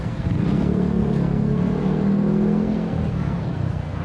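A road vehicle's engine passing close by, coming up about half a second in, running for about three seconds, then fading, over steady street traffic noise.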